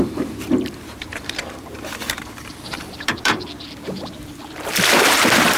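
Scattered light knocks and clicks of handling on the boat, then a loud splash about four and a half seconds in as a hooked walleye thrashes while being scooped out of the water in a landing net.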